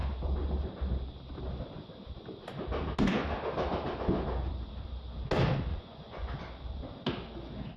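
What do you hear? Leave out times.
Sharp plastic clicks and knocks at uneven intervals, about seven in all, from the rear door of a VW Polo 9N3 as its interior trim panel is worked loose, with rustling and scraping handling noise in between.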